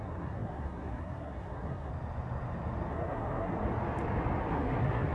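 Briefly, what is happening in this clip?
Jet noise from an Airbus A340-300's four CFM56 turbofan engines on final approach, growing steadily louder as the airliner nears, with a faint steady whine.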